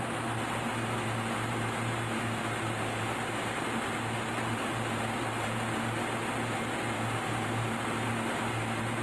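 Russell Liquid Solid Separator running: a steady low machine hum over the even rush of whey slurry pouring from a cone spout into the separator.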